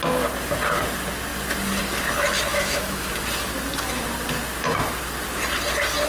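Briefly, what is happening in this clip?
A spatula stirring spice paste as it sizzles faintly in a frying pan, with scattered scrapes and light knocks of the spatula against the pan. The paste is being sautéed.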